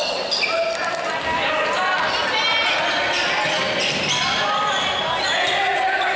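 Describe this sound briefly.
Basketball game in a large gym: players and spectators calling out, with the ball bouncing on the hardwood.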